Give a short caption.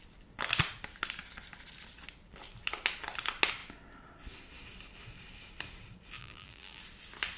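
Plastic wrappers of Magnum chocolate bars crinkled and rubbed between the fingers close to the microphone.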